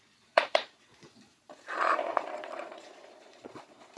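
Plastic travel alarm clock being handled: two quick sharp clicks, then about a second and a half of plastic scraping and rubbing as the clock is pulled out of its case, followed by a few lighter clicks.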